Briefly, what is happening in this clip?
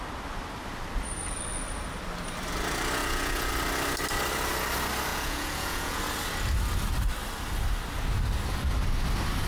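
Street traffic with cars and motorcycles passing, and gusty wind rumbling on the microphone.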